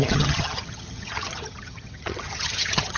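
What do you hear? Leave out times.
Handheld camera being handled, a fingertip rubbing over it: irregular scraping and knocking on the microphone.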